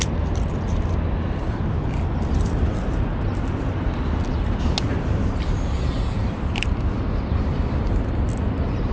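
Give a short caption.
Steady rumble of road traffic, with a few brief, sharp clicks scattered through it.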